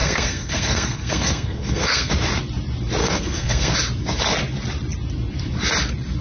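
Small dog (Shih Tzu) chewing and tugging at a crumpled sheet of paper: irregular crinkling and rustling, with a sharper crackle about two seconds in and another near the end.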